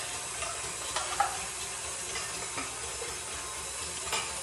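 Electric stand mixer running steadily, whipping in a steel bowl, with a few knocks and clicks over it; the sharpest knock comes about a second in.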